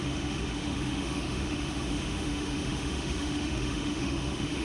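Steady low rumble with a constant hum: the machinery noise inside the cabin of an OceanGate deep-sea submersible.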